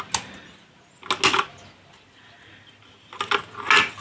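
Light clicks and taps of washed eggshells being set down one by one to drain: a single tap at first, a couple more around one and a half seconds in, then a quick cluster near the end with the loudest tap.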